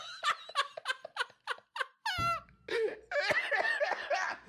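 Men laughing hard in quick, repeated ha-ha bursts, with a high, squeaky, wheezing laugh breaking out about two and a half seconds in.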